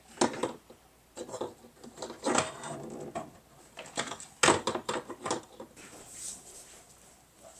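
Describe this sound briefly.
Decorative pumpkins and other pieces being handled and set down on a wooden mantel shelf: a scattered series of light knocks, taps and rustles.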